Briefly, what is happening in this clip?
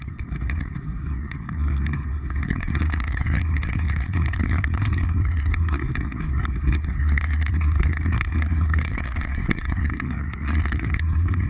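Polaris RZR side-by-side's engine running under way.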